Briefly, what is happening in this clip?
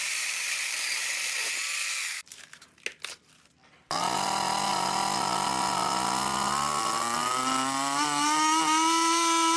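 Small corded electric chainsaw cutting through a dry tree root stump, a steady buzzing chatter of chain in wood.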